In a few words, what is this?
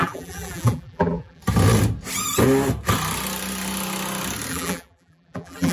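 circular saw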